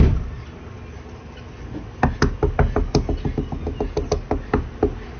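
Knocking on painted wooden house siding: three hard knocks right at the start, then after a pause a quick, uneven run of lighter knocks for about three seconds. The knocks signal a spot on the wall to someone crawling under the house.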